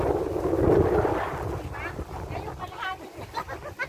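Wind buffeting the phone's microphone for about the first two seconds, then a voice talking.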